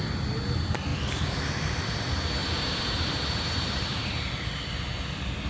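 HP Pavilion x360 ultrabook's cooling fan running, a steady high-pitched whine over a rushing hiss. It is the high-pitched fan noise common in thin ultrabooks, which the owner traces to the BIOS setting that keeps the fan on all the time.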